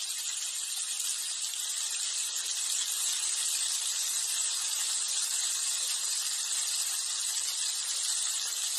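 A steady, loud hiss like sizzling that runs unbroken and then cuts off suddenly near the end.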